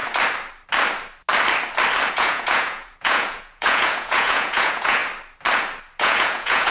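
Rhythmic hand claps, about two to three half a second in groups with short gaps. Each clap has a short echoing tail.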